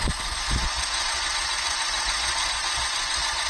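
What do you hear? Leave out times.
Motorised 1/6-scale Ford 427 SOHC V8 model engine switched on and running with a steady mechanical rattle, with a few sharp low knocks along the way.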